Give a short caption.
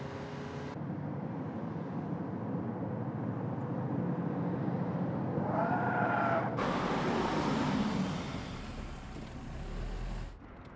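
Car engines revving and pulling away as cars speed along a road, with rising and falling engine pitch.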